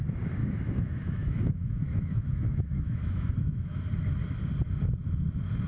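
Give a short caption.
Steady, loud wind rush and low rumble on the microphone of a camera mounted on a motorcycle riding at road speed, with the bike's running noise underneath.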